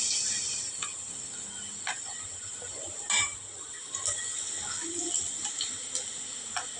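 Besan-battered brinjal slices sizzling in hot oil in a kadhai: a steady hiss with a few sharp clicks and pops, the loudest about three and a half seconds in.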